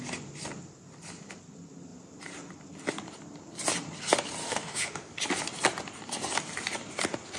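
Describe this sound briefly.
Packaging being handled and unwrapped at close range.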